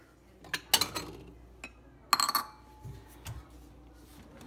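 Metal kitchen utensils clinking: a few sharp clinks, the loudest a little over two seconds in, ringing briefly.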